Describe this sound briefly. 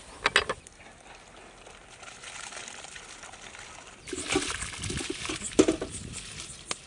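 Rice being tipped from a metal bowl into a large pot of hot spiced water, a rushing, splashing pour that comes in two spells, with scraping and clinks of a metal ladle against the bowl.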